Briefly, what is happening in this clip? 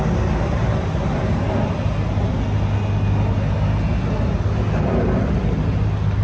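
Steady low rumble of vehicles running in the distance, with no close, distinct sound over it.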